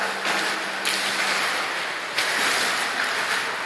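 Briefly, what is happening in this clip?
Continuous splashing and churning water from a swimmer doing backstroke, arms striking and feet kicking the surface, over the echoing wash of an indoor pool with a faint low steady hum.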